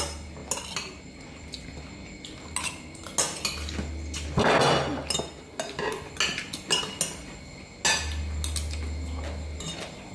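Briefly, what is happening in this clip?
Metal spoons clinking and scraping on ceramic plates as people eat.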